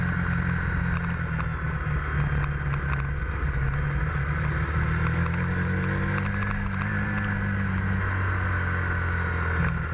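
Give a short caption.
KTM 125 Duke's single-cylinder four-stroke engine under way, heard from on the bike.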